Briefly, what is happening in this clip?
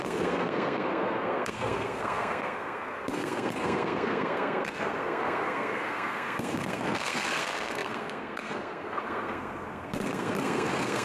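Celtic Fireworks X-TREME compound firework cake (165 shots, 20–30 mm tubes) firing in rapid succession: sharp launch reports and bursting shells over continuous crackling.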